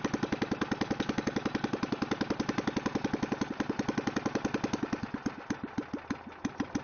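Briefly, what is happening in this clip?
Single-cylinder 5 hp Tecumseh engine on a Jacobson Imperial 26 snowblower, running loud with a rusted-out muffler: a fast train of sharp exhaust beats.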